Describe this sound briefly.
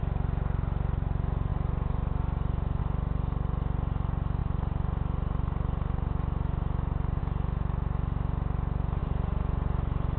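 Small flathead engine of a cheap Chinese gas pressure washer running steadily at constant speed while its wand sprays water onto concrete. Its owner says the engine doesn't run great.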